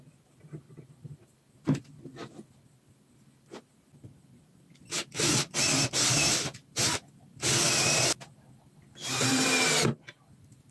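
A handheld power tool run on wood in short bursts: a few light knocks first, then about halfway through several quick runs followed by two longer runs of under a second each, with stops between them.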